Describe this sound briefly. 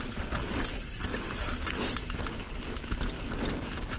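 Yeti mountain bike running fast down a dirt singletrack: steady tyre and trail rattle with wind on the microphone.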